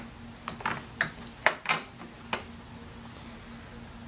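Light clicks and knocks of a lawnmower's throttle cable and its plastic control lever being handled and set down, about seven sharp clicks in the first two and a half seconds, then only a faint steady hum.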